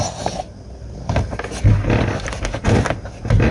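Handling noise as a rubber wiring boot is worked over plastic trim and pressed into place: rubbing with a few short knocks and clicks, the loudest near the end.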